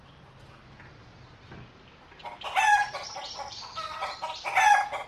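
Chickens calling in a yard, starting about halfway through, with a rooster's crowing among the clucks and two loudest calls.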